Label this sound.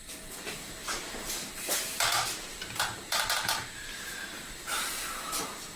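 kitchen handling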